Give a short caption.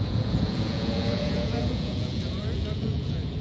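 Street traffic passing close by, over a steady low rumble of wind on the microphone.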